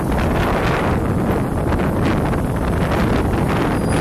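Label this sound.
wind noise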